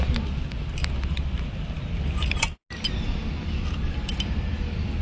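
Scattered small clicks and scrapes of a live koi (climbing perch) being scaled and cut on a boti, the curved blade standing upright, with bangles clinking. The sound drops out for a moment a little under three seconds in.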